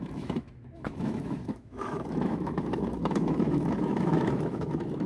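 The hard plastic wheels of a toddler's swing car rumble steadily over rough pavement as it rolls, starting about two seconds in.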